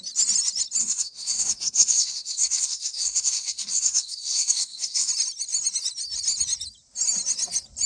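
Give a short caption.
Common myna nestlings begging: a loud, continuous chorus of rapid, high-pitched, rasping calls from chicks gaping for food, broken by a few short pauses.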